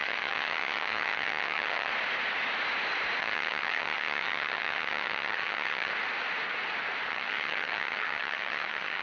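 Audience applauding: a long, steady round of clapping that begins to die down near the end.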